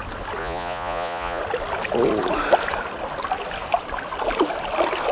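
Shallow river water rushing and gurgling around a wading angler's legs, with many small splashes and ticks.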